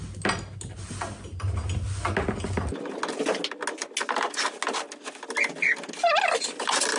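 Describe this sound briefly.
Metal clicks and ticks of a wrench working a threaded brass fitting on a copper water line.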